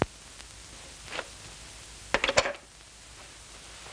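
Brief handling noises at a wardrobe as clothes are pulled out: a sharp click just after the start, then a quick cluster of knocks and clicks a little past halfway, over a faint steady hiss.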